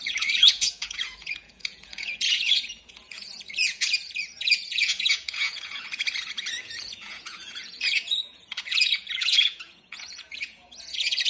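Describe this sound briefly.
Budgerigars chattering: quick, high chirps and squawks in repeated bursts, with short pauses between.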